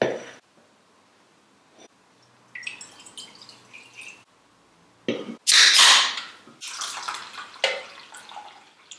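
A glass bowl set down on a table with a knock, then an aluminium beer can cracked open about five and a half seconds in with a sharp pop and hiss, the loudest sound. Beer then pours and splashes into the glass bowl.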